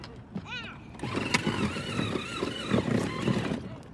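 Electric ride-on toy truck's motor and gearbox whining steadily for a couple of seconds as it drives, with a click about one and a half seconds in. A short high gliding voice sound comes just before it.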